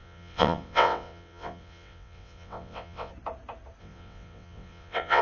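Metal clanks and knocks as a steel lower control arm mounting bracket is shifted into place against the vehicle's frame. The two sharpest strikes come about half a second in, a quick run of light ticks and taps follows around the middle, and a couple more knocks come near the end.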